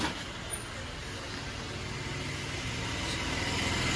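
Street traffic with a motor vehicle's engine hum growing steadily louder, and a short click just at the start.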